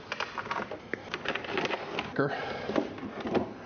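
Handling noises from charger cords and the wooden board being worked by hand: an irregular run of short clicks, taps and rustles.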